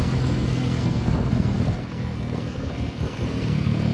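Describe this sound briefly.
Small motorcycle engine running steadily while riding at speed, with the rush of wind and road noise on the handlebar-mounted microphone.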